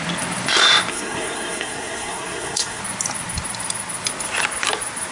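Insects trilling in a fast, even, high-pitched pulsing chorus. A loud knock comes about half a second in, and a few softer clicks follow later.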